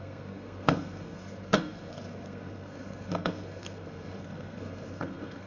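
Boiled potatoes being mashed by hand in a stainless steel bowl, with a few sharp knocks against the steel, the loudest about a half and one and a half seconds in.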